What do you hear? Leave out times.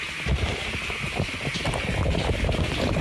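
Shower water running: a steady hiss of spray with many small taps and knocks close to the microphone.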